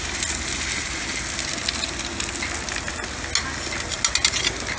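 Kokanee fillets sizzling on tin foil on a gas grill. A metal spatula clicks sharply about three and a half seconds in, then several quick clicks follow as it lifts fish off the foil onto a plate.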